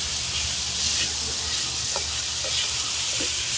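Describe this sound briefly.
Asparagus, snow peas, onion and garlic sizzling as they sauté in a hot wok, with light scrapes and taps from a spatula stirring them. A low steady rumble runs underneath.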